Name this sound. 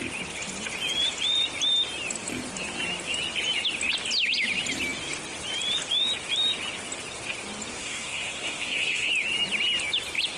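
bird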